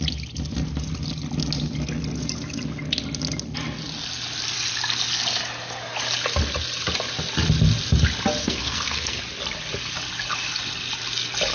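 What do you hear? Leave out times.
Kitchen faucet running into a stainless steel sink as the bloody soaking water is drained from a plastic mixing bowl and a whole rabbit carcass is rinsed under the stream.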